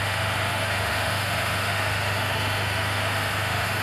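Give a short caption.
An engine running steadily: an even low hum under a constant hiss, with no change in speed.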